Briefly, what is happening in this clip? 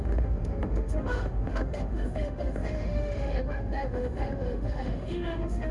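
Women's voices talking and laughing indistinctly over the steady low rumble of a car, heard inside the cabin.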